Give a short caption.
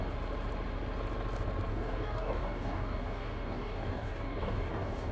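Honda NC750X's parallel-twin engine running steadily while the motorcycle is ridden.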